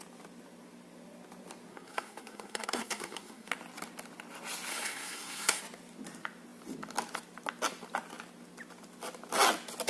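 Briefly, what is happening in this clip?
Clear plastic blister packaging and its card backing handled and pulled apart by hand to free a small USB desk fan.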